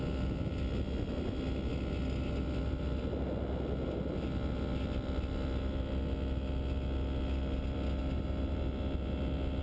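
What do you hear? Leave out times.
Falcon XP ultralight aircraft's engine running steadily in flight.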